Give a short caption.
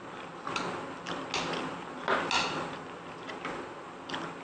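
Eating sounds at a table: sharp clicks and taps of a fork and food being picked at in an aluminium foil tray of lobster and noodles.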